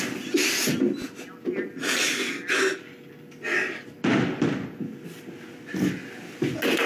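A man breathing hard in ragged, uneven gasps, with a louder voiced gasp near the end.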